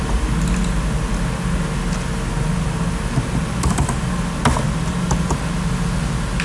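Computer keyboard keystrokes and mouse clicks: a handful of sharp clicks between about three and a half and five seconds in, the loudest near five seconds, with a few fainter ticks later, over a steady low hum.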